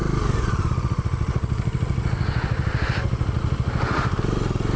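Single-cylinder engine of a Bajaj Dominar 400 motorcycle running steadily under load as it climbs a rocky dirt track, with a couple of short rattles about three and four seconds in. The rider says the air filter is clogged with dust, so the bike struggles to pull.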